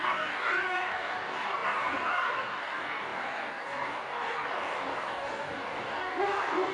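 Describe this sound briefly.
Dogs yipping in short, high calls over steady crowd chatter.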